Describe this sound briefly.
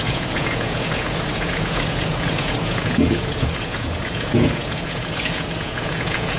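Raw mutton pieces sizzling steadily in hot oil in a wok as they are seared, the first browning stage of a karahi.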